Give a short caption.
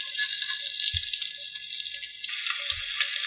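Shredded taro patties sizzling and crackling as they fry in oil in a stainless steel pan.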